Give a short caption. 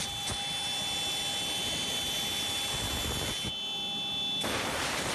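CNC router spindle running with a steady high whine while its bit cuts a contour through a flat sheet, over a continuous rasp of cutting.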